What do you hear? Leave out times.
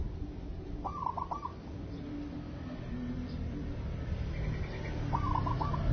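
Zebra dove (perkutut) cooing.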